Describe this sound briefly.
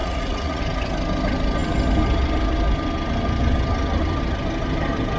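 Volkswagen SpaceFox engine idling steadily at operating temperature during a coolant flush.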